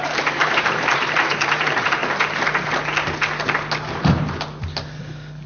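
Audience applauding, many hands clapping together, thinning out and dying away near the end.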